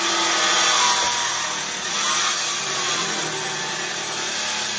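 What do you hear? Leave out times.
Battery-powered circular saw running and cutting through a butcher-block slab.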